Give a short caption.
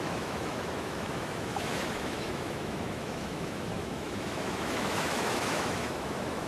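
Small waves washing up onto a sandy beach over a steady rush of surf.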